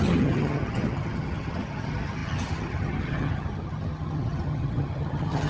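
Outdoor roadside ambience: a steady rumble of road traffic and wind, opening with a brief loud rush of noise.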